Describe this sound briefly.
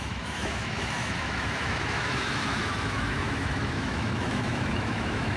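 Endeavour diesel railcar set running into the platform and drawing to a stop alongside.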